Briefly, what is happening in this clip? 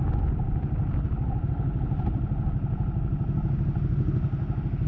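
Ducati Panigale 899's L-twin engine running under way on a ride, its pitch mostly steady and slowly shifting.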